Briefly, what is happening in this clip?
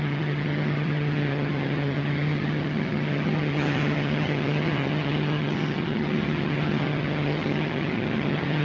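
Steady mechanical engine drone: a constant low hum under a noisy hiss, swelling slightly now and then.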